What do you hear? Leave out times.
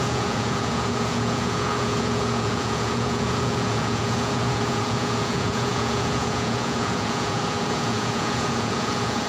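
Heavy diesel machinery aboard a floating crane running steadily: a loud, unchanging drone with a constant hum.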